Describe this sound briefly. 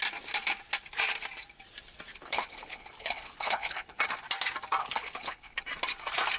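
Aluminium folding camp table being taken apart and packed: light metallic clinks and rattles of the slat tabletop and frame poles, coming in quick clusters.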